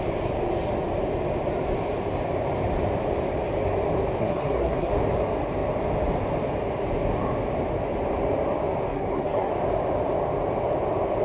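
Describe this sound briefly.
Toshiba IGBT-VVVF traction inverter and motors of a C751A metro train pulling away from a station, heard inside the car.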